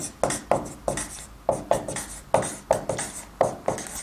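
Whiteboard marker writing in capital letters on a whiteboard: a quick run of short taps and scrapes, about three to four a second, one for each stroke of the letters.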